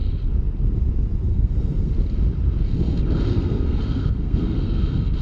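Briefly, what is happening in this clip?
Wind buffeting an action camera's microphone in a paraglider's airflow during flight.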